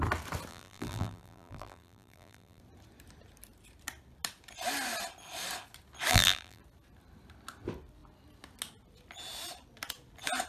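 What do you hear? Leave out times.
A cordless drill-driver being readied, with several short, irregular spurts of noise and clicks and knocks of handling.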